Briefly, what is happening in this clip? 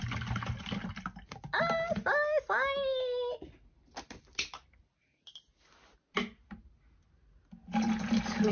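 Water being poured from a small plastic water bottle into a large plastic gallon water jug, in two long pours. The pours are separated by quiet stretches with a few clicks of plastic bottle handling.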